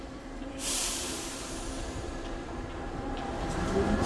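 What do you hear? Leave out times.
Paris Métro MF67 train leaving the platform.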